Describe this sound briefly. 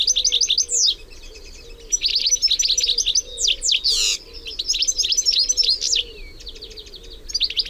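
European goldfinch (Carduelis carduelis) singing.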